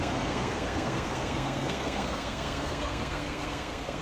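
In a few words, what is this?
sea waves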